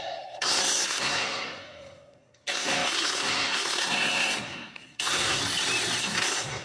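Maximum 20-volt cordless impact wrench hammering an 18 mm suspension bolt loose, in repeated loud bursts of one to two seconds with short pauses between them.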